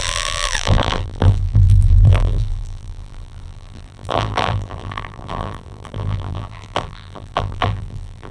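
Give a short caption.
Cordless drill/driver backing out the fasteners from a diesel air heater's mounting plate during disassembly.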